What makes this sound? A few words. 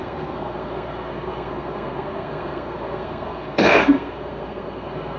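cough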